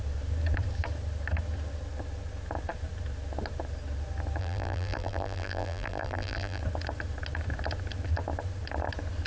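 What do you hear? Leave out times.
Engine drone of a 4WD heard from inside its cab while driving slowly over a rough dirt track, with frequent clicks and rattles as the vehicle jolts over the ground.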